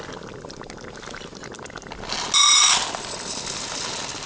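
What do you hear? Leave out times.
Clicks and knocks of aluminium camp cookware and a plastic food bag being handled.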